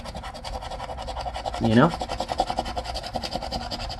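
A metal coin scraping the latex coating off a paper scratch-off lottery ticket in quick, even strokes.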